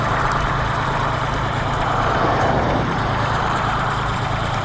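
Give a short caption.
Road traffic passing: five vehicles go by one after another, each a swell of tyre and engine noise that rises and fades, over a steady low hum of an idling engine.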